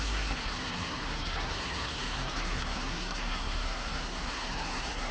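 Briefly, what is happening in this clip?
Road traffic on a rain-wet street.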